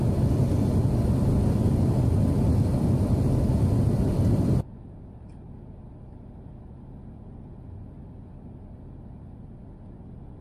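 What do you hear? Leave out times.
Airbus A350 cabin noise on descent: a steady low rumble of engines and airflow.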